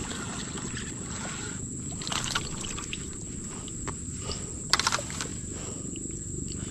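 Wind rumbling on the microphone, with a few short sharp noises about two and a half seconds in and again about five seconds in as a hooked snakehead is reeled up and lifted out of the water.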